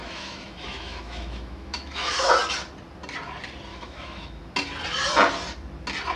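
Flat metal spatula stirring and scraping around a metal kadhai of boiling milk and vermicelli, with two louder scrapes, about one and a half seconds in and about four and a half seconds in.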